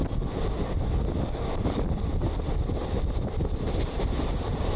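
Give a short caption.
Passenger train running at speed, heard from aboard: a steady rumble of wheels on the track mixed with loud wind buffeting the microphone.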